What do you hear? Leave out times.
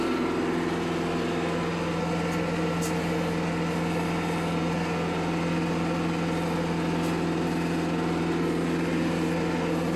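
TYM compact tractor's diesel engine running steadily while its tow-behind bush hog rotary cutter mows grass.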